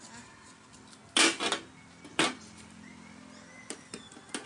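Knife knocking on a tightly shut freshwater mussel shell over an aluminium tray: two sharp knocks about a second apart with a faint metallic ring after them, then a few small clicks near the end as the shell is prised open by hand.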